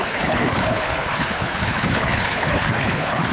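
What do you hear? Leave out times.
Steady splashing of water from a floating pond aerator churning the surface of a trout pond.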